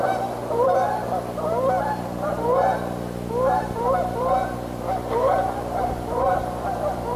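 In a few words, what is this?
goose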